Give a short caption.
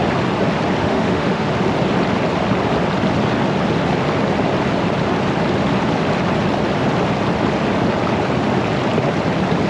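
Steady, even rush of a mountain river's water tumbling over rocks and small falls.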